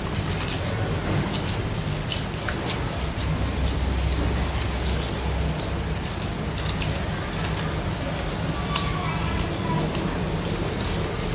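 Fluffy slime squeezed and kneaded by hand, giving irregular soft squishes and many small crackling pops, over a steady low hum.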